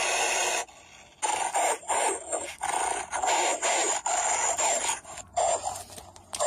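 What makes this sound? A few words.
growling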